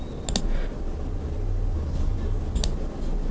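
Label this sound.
computer mouse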